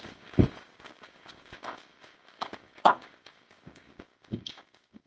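A scatter of irregular clicks and knocks, with two louder thumps, about half a second in and about three seconds in.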